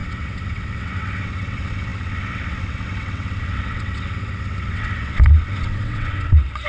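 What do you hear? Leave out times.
Tracked Can-Am 800R ATV's V-twin engine running steadily while its winch pulls the machine out of a snow drift. Several sharp knocks and clunks come through.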